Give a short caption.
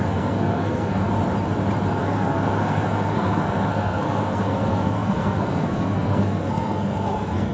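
Steady engine drone and road noise heard from inside the cab of a loaded truck driving at speed on a snowy road.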